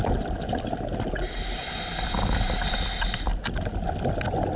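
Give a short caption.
A scuba diver breathing through a regulator underwater, heard through the camera's housing.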